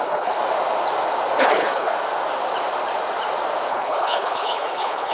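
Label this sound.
ambience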